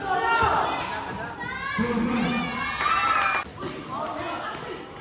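Loud shouting and calling from basketball players and onlookers, with a few thuds of a basketball bouncing on the court.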